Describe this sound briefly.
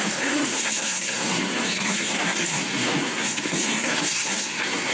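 Garden hose spraying water into a plastic paddling pool, a steady hiss broken by irregular splashes as a dog moves about in the water and snaps at the stream.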